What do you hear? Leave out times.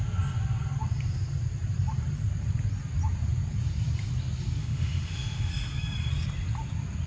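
Outdoor ambience.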